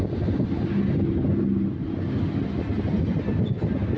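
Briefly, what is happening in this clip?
Rumble and rapid clatter of train wheels on rail as an electric multiple-unit local train passes close alongside a moving train, heard through an open coach door with air rushing past.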